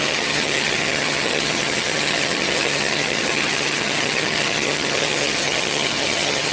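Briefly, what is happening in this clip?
Large vertical band saw mill running steadily: a constant machine hum of several steady tones with a hiss above it, unchanged throughout.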